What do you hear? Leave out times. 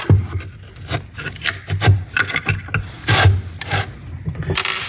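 Hand-tool work on a rusty steel car pedal box: a wrench scraping and clinking against bolts, with several sharp metal knocks and clatters as parts and loose bolts are handled.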